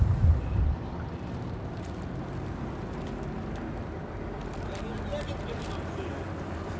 PKS/ Bus station Lodz, ul. Knychalskiego
bus station Lodz
18 November 2011